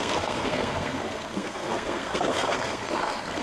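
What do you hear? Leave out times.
Small waves lapping and splashing against shoreline rocks.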